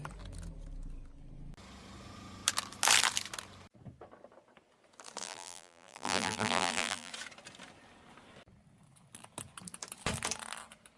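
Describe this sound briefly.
A car tyre rolls slowly over small plastic bottles on asphalt, crushing them one after another. Each one goes with sharp cracks, pops and crunches of plastic giving way, over a steady low engine hum, and the sound cuts abruptly between objects several times.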